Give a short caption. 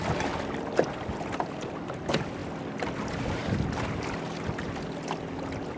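Water slapping and splashing against a small boat's hull as it moves over choppy water: a steady wash broken by frequent, irregular sharp slaps.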